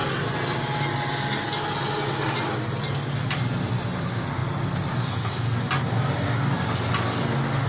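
Welding on a car's exhaust pipe by the silencer: a steady low hum with a hiss over it and a few faint clicks.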